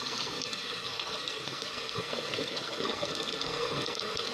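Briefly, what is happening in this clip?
Underwater reef ambience heard through a dive camera's housing: a steady crackling hiss.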